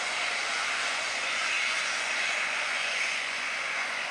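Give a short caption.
Twin CFM56-7B turbofan engines of a Boeing 737-800 at low taxi power, giving a steady rushing hiss with a faint high whine.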